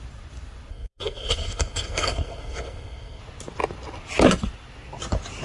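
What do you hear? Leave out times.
Cosmetic sample packaging handled inside a canvas pouch: scattered rustles and crinkles of card and plastic.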